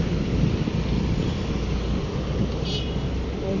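Steady low rumble of road traffic and vehicle engines heard from a vehicle moving slowly along a city street. A short high-pitched beep sounds about three seconds in.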